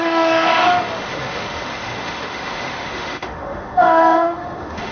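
Electric locomotive's air horn sounding two single-pitch blasts as the train approaches: one of about a second at the start, another a little shorter about four seconds in.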